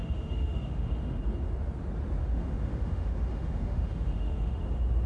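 Steady low city rumble of distant traffic, a dense even drone, with faint high thin tones near the start and again about four seconds in.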